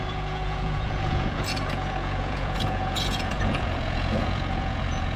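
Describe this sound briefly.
Mini bulldozer engine running steadily under work, its pitch shifting a few times, with scattered sharp clanks over the top.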